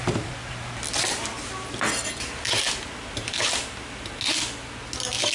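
A knife cutting a green onion into short lengths on a wooden cutting board: about seven crisp cuts, roughly one a second, over a low steady hum.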